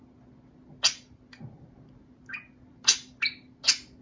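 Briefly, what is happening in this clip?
Budgerigar chirping and chattering at a toy.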